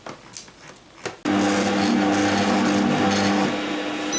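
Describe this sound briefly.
Compact Cook Elite kitchen robot kneading bread dough at low speed.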